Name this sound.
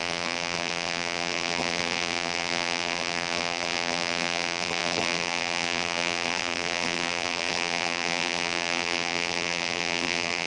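floodwater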